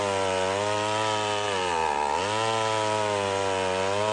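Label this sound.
chainsaw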